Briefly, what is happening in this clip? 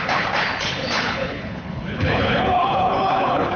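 Pickup basketball game on a hardwood gym floor: the ball bouncing and players calling out to each other, echoing in the hall.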